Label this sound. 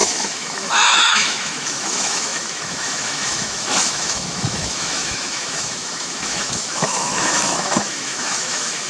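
macaw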